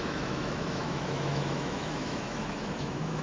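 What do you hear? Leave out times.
Street traffic noise: a vehicle passing fades out early on, leaving a steady low hum of road traffic.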